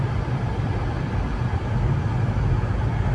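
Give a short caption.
Car driving at road speed heard from inside the cabin: a steady drone of engine and tyres on the road.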